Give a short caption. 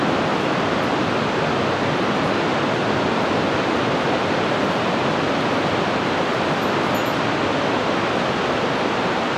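Steady, even rushing of a mountain river in the gorge below, unchanging throughout.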